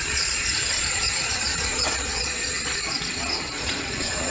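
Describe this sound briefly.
Insects chirping: a faint, steady, high-pitched pulsing trill that repeats evenly.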